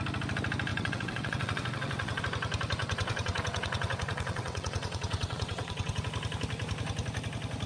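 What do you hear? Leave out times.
Single-cylinder diesel engine of a two-wheel walking tractor running steadily with a fast, even firing beat as it pulls its cage wheels through paddy mud.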